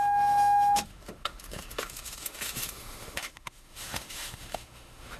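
Car keys jangling and clicking at the ignition of a 2001 Toyota Sienna, over a loud, steady warning tone that cuts off suddenly about half a second in, as the key is switched off and pulled out. After that only scattered key clicks and rattles remain.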